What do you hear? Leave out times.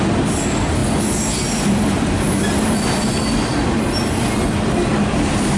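Loaded autorack freight cars rolling past at close range: a loud, steady rumble and clatter of steel wheels on rail, with brief high wheel squeals now and then.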